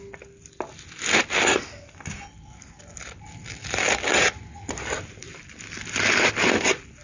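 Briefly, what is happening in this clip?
Kitchen knife chopping through a heap of spinach leaves on a metal tray, with the hand gathering the wet leaves together.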